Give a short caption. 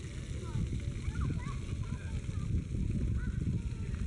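Splash pad water jets spraying with a steady hiss.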